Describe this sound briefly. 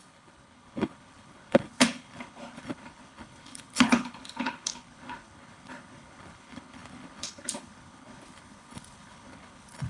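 A plastic disposable lighter clattering on a hard tile floor as a cat bats it about.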